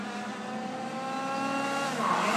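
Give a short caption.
Racing kart engine (IAME-powered Top Kart) running hard.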